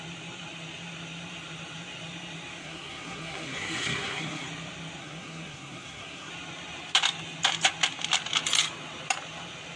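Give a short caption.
Small metal parts of a dismantled diesel fuel injection pump clinking against one another and the metal basin as they are handled, in scattered sharp clicks and short rattling clusters. A steady low hum runs underneath.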